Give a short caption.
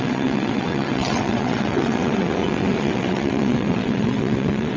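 Indian Railways LHB passenger coaches rolling slowly past along a platform: a steady low rumble of wheels on rail, with a few sharp clicks as wheels cross rail joints.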